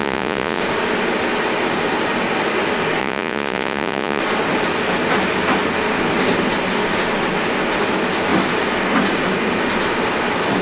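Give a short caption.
Train running, heard from the driver's cab: a steady rumble of the running gear.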